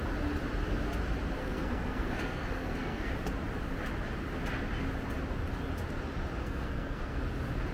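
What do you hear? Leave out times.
Steady low vehicle rumble with a faint steady hum above it.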